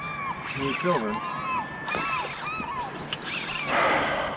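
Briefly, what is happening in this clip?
Several birds calling over and over, short rising-and-falling calls overlapping one another.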